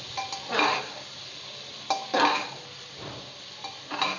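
A metal spoon scrapes and clinks against the inside of a pressure cooker in about three strokes while liver and onions are stir-fried. The oil sizzles steadily underneath.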